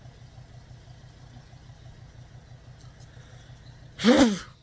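Engine idling with a steady low rumble and an even, rapid pulsing beat. About four seconds in, one short, loud vocal burst with a bending pitch cuts over it.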